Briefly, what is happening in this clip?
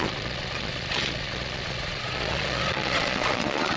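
Tracker Off Road UTV engine idling while split firewood is dumped from its tipping bed: scattered single knocks of pieces landing.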